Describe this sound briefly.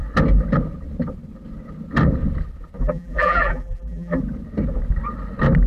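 Wind rumbling on the microphone aboard a metal boat, broken by several sharp knocks and bangs.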